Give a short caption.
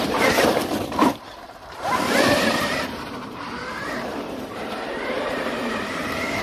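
Losi Super Baja Rey, a large-scale electric RC desert truck, driving hard on loose gravel: its brushless motor and drivetrain whine rising and falling in pitch with the throttle over the crunch and spray of its tyres on the gravel.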